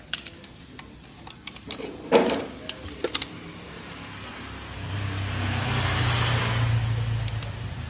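Small clicks and knocks of hard plastic model parts being handled and pressed together. From about five seconds in, a steady low drone with hiss swells up and eases off near the end.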